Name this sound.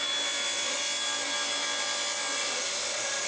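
table saw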